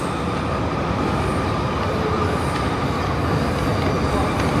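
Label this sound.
traffic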